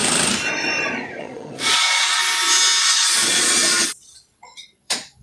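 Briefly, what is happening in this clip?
A power tool running in two stretches.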